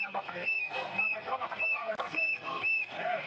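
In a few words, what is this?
whistle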